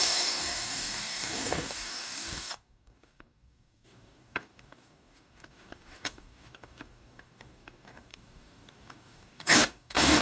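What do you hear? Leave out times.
Cordless drill boring through the metal wall of an electrical control box.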